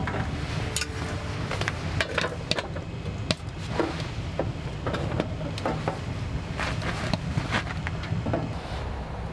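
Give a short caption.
Small wood-burning stove with its fire crackling over a steady low rumble.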